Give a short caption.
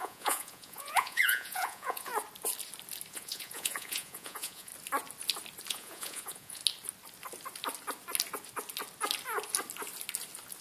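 Three-week-old puppies lapping and smacking at soft mushy food from plastic dishes at their first solid feed: a steady stream of quick wet clicks. A few short high whines cut through.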